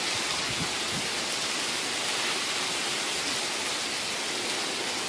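Heavy rain pouring down in a thunderstorm, a steady, even hiss.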